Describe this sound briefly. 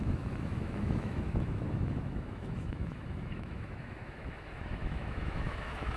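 Wind buffeting the microphone over a low, steady rumble of vehicles on a snowbound highway.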